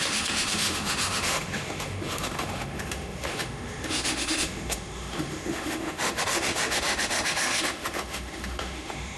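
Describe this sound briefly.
Sandpaper rubbed by hand in quick back-and-forth strokes over the oil pan gasket surface of a Ford 4.6 V8 engine block, cleaning it for a new gasket.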